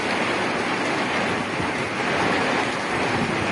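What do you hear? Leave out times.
Heavy rain pouring steadily onto a wet street and sidewalk.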